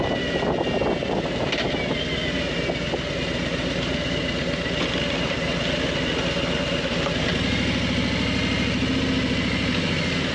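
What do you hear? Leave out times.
Motorcycle engine running at a steady speed.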